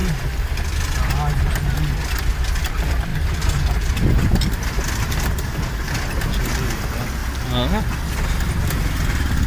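Steady low rumble of a vehicle's engine and tyres on a rough road, heard from inside the cabin, with faint voices now and then.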